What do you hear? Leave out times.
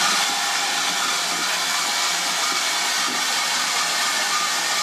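Steady hiss of steam escaping from a standing GWR 5600 class 0-6-2 tank locomotive, No. 5643, with a faint steady whistle-like tone in the hiss.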